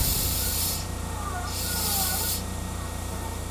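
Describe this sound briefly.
Underfloor equipment of a Tobu 30000 series train at standstill.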